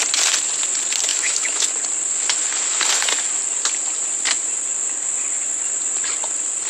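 Steady, high-pitched drone of insects in the vegetation, one unbroken tone, with scattered light clicks and rustles over it.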